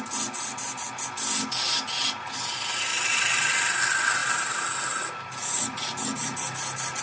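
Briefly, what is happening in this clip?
A turning tool cutting a spinning wooden spindle on a lathe: a rough, hissing scrape as shavings fly off.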